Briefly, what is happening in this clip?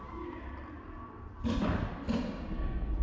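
Paintball markers firing and paintballs hitting, heard as an irregular string of about ten sharp pops and thuds.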